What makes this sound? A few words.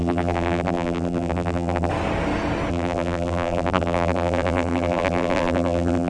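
machinery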